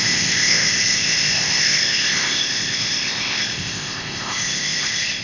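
Loud, steady high-pitched hiss of metalworking that throws sparks, starting abruptly and cutting off near the end, over a faint low machine hum.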